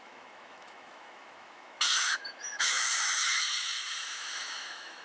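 Snort-wheeze deer call: a short, loud breathy burst about two seconds in, then a longer hiss that fades away over about three seconds.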